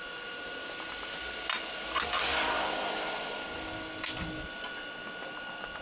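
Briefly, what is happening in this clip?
MIG welding arc crackling in two short runs.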